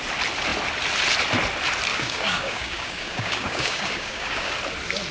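Steady hiss of rushing water.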